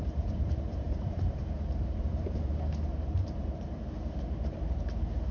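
Fishing boat's engine running with a steady low rumble, with water washing along the hull and scattered sharp knocks and taps from the deck as the crew land fish with their poles.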